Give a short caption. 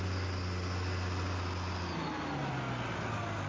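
International Harvester 956 XL tractor's six-cylinder diesel engine running steadily as it pulls a reversible plough across the field.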